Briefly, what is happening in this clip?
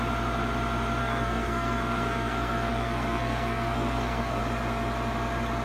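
Gibson/Nordyne gas furnace powering up.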